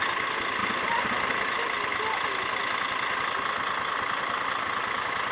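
Steady idling of engines in stopped traffic: a motorcycle at a standstill, with a Mercedes-Benz Citaro city bus standing just ahead.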